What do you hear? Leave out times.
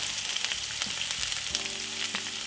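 Sliced carrot, sweet peppers and onion sizzling as they sauté in hot vegetable oil in a nonstick frying pan, with scattered clicks of a slotted spatula stirring them.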